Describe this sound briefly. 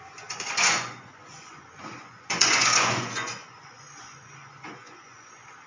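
Metal blade scraping and sliding on a plastic cutting board while sponge cake is cut.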